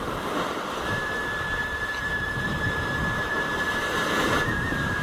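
Geyser water boiling up and surging, a steady rushing and splashing noise with a low rumble, with steam around it. A thin, steady whistle-like high tone runs over it.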